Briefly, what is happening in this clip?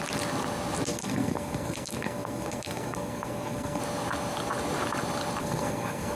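A Boxer puppy and a Maltese mouthing and nuzzling each other: scattered short clicks and smacks.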